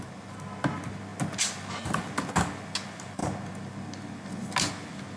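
Keystrokes on a computer keyboard: a faint, irregular run of separate key clicks, with one louder click about four seconds in.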